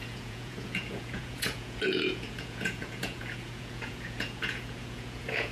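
A short burp about two seconds in, among a few faint clicks and knocks over a low steady hum.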